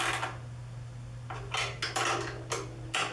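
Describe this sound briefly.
Hand wrenches tightening the bolts and lock nuts of a screen-printing press's registration bearing bracket.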